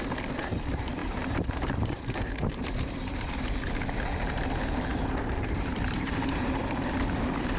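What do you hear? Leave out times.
Mountain bike descending a dirt singletrack at speed: a continuous rush of tyres on dirt and wind buffeting the microphone, with frequent clatters and knocks as the bike goes over bumps. A steady high tone runs through it, dropping out briefly a few times.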